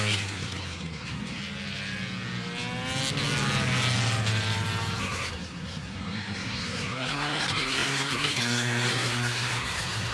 Donington Park Circuit, Derby, United Kingdom - British Motorcycle Grand Prix 2005 ... moto grandprix ...
British Motorcycle Grand Prix 2005 ... free practice one ... part one ... the era of the 990cc bikes ... single point stereo mic to minidisk ...